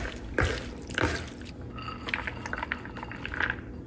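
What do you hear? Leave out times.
Soup broth poured from a measuring cup into a bowl of minced chicken.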